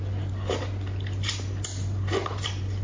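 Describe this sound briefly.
Eating sounds: wooden chopsticks clicking and scraping irregularly against a ceramic bowl while picking through braised fish in sauce, with some wet squishing. A steady low hum runs underneath.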